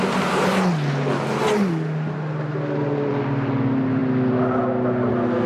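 Two Seat León touring race cars go past close by one after the other, each engine note dropping in pitch as the car passes about a half and one and a half seconds in. Engine running at a steady note follows as further cars come through.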